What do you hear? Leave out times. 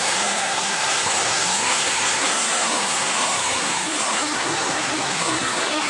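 Supercharged engine of a 2WD super modified pulling truck at full throttle, loud throughout as it drags a weight sled down the track.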